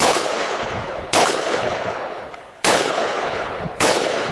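Colt AR-15 rifle firing four semi-automatic shots, roughly a second or more apart, each trailing off in a long echo.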